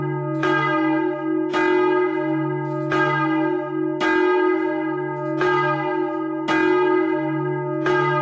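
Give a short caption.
Swinging church bells ringing the call to prayer, heard up close inside the bell tower.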